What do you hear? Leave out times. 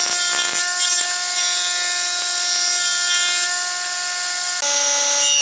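A woodworking machine running with a steady hum.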